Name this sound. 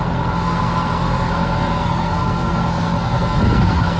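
boat engine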